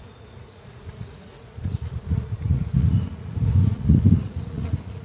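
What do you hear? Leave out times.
Honeybees buzzing around an opened hive, the hum swelling and fading several times as bees fly close past the microphone.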